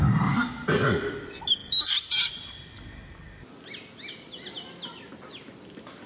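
Long-tailed macaques giving two short, harsh grunts, then a quick run of high-pitched squeaks about one and a half seconds in. After that there is only faint bird chirping in the background.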